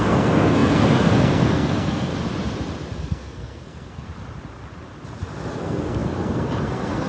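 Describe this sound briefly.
Sea waves breaking on a pebble beach.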